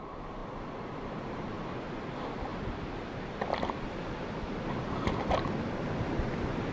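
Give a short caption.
Sea waves washing steadily, with scattered short sharp clicks now and then.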